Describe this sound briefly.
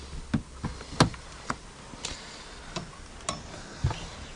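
UPVC glazing bead being pulled from the window frame and handled: a run of sharp plastic clicks and knocks.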